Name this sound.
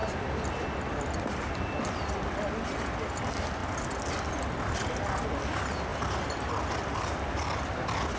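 horse hooves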